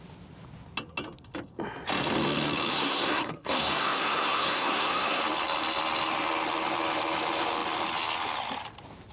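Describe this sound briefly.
Milwaukee cordless 3/8-inch electric ratchet with a 15 mm socket running bolts out.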